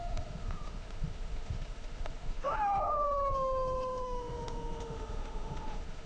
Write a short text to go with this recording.
Yagis antenna array near the 3rd valley, dogsled huskies crying, snowplow, rain on snow.